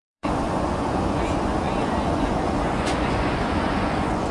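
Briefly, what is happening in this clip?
Jet airliner cabin in flight.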